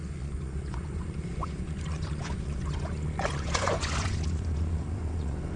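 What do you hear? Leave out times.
A hooked tilapia splashing and thrashing at the water's surface as it is drawn in to the landing net.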